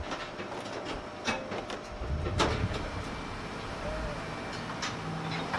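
Scattered metal clanks and knocks from work on a carnival ride's steel structure, over a low machinery rumble that comes in about one and a half seconds in.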